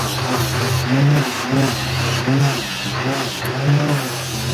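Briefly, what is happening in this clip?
Angle grinder fitted with a sanding disc and clamped in a bench jig, running steadily while a wooden block is pressed against the disc. The scraping of the wood on the abrasive swells and eases again and again as the block is pushed on and shifted.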